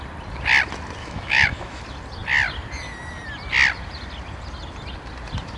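Harsh, caw-like bird calls repeated about once a second, five in all, stopping about three and a half seconds in. A thin, falling whistle sounds between the third and fourth calls.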